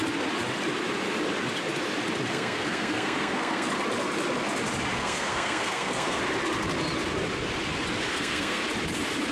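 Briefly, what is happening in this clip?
Ride-on miniature train running steadily along the track under a miniature Intercity 125 Class 43 HST locomotive.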